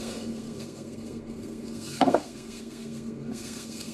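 Coffee grounds being scraped and stirred with a utensil as they are moved into a jar, a soft steady rasping, with a sharp double clack of dishware about two seconds in.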